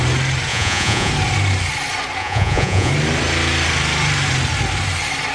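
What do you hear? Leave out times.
Freshly swapped-in straight-six of a BMW E46 330i running and being revved up and down again and again, its pitch rising and falling with each rev.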